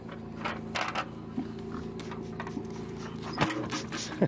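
Hand-held trigger spray bottle squirting fly repellent onto a pig in several short hisses, over a steady low hum.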